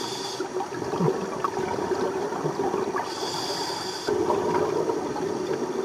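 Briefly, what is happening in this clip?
Scuba regulator breathing underwater.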